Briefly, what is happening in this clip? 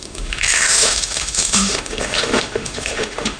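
Eating sounds from pizza topped with waffle fries, melted cheese and bacon.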